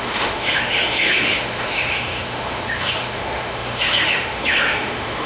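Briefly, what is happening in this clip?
A kitten's claws scrabbling and skittering on a hardwood floor and rug in short scratchy bursts. Two sharp knocks cut through.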